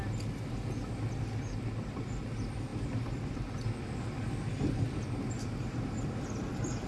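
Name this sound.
vehicle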